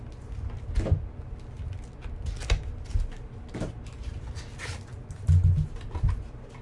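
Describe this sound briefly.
Handling of a small cardboard trading-card box.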